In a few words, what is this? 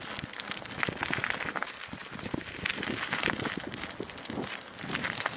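bicycle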